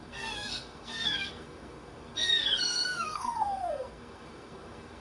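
African grey parrot calling: two short notes that slide down in pitch, then a louder, long whistle that glides steadily downward for nearly two seconds.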